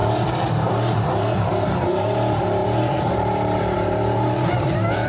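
A vehicle engine running loudly and steadily at a held pitch, with a thin high wavering whine above it.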